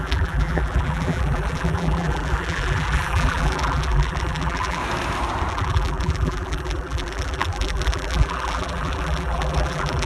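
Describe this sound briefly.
Wind rushing over the microphone and tyres rolling on asphalt as a bicycle towing a heavy trailer rides downhill, a steady noise throughout.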